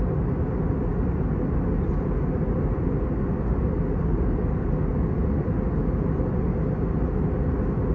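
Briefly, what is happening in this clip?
Steady roar of an Airbus A320-232's engines and airflow heard inside the passenger cabin, even in level throughout.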